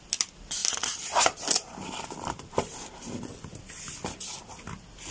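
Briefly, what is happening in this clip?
Paper pages of a paperback coloring book being turned and pressed flat by hand: faint, irregular rustles and swishes of paper with occasional sharp flicks.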